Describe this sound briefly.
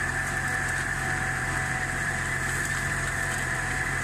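IMT 560 tractor's diesel engine running steadily under load, pulling a disc harrow through ploughed soil, with a high steady whine over the engine note.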